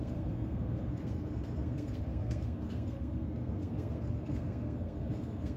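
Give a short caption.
Bombardier Twindexx (SBB FV-Dosto) double-deck electric train running along the line: a steady low rumble of wheels on rail, with a few scattered sharp clicks.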